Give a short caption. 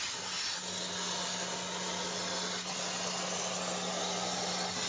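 Hypertherm Powermax85 plasma cutter on a CNC table cutting thin sheet steel: the plasma arc hisses loudly and steadily.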